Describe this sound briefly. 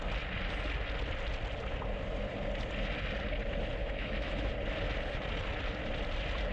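Wind rushing over the microphone and mountain bike tyres rolling on a snowy, icy road during a fast descent: a steady, loud rush with a constant hum and scattered small crunches and clicks.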